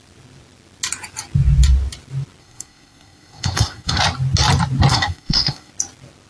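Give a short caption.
Light plastic clicks and clatter as small 3D-printed plastic parts are handled and fitted onto the model engine's flywheel shaft.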